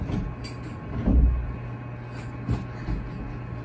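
A single dull thump about a second in, over a steady low hum, with a few fainter knocks later.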